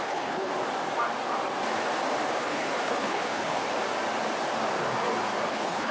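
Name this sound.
noise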